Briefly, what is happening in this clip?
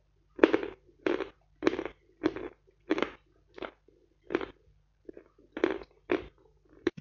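Dry, powdery Vatutin chalk being chewed and crunched close to a small microphone held against the throat.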